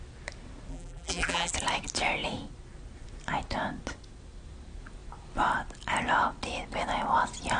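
A woman whispering close to the microphone, in three short phrases with pauses between them.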